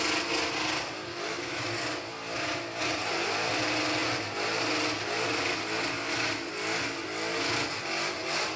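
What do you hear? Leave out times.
Ford Falcon XY GT's V8 held at high revs through a burnout, tyres spinning and squealing, the engine note wavering up and down.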